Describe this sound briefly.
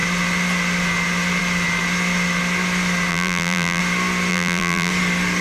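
Countertop blender motor running steadily, blending a liquid mango smoothie.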